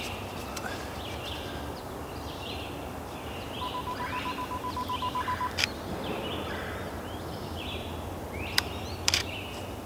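Camera self-timer beeping quickly at one pitch for about two seconds, then a sharp shutter click. Birds chirp faintly and repeatedly throughout, and a couple more clicks come near the end.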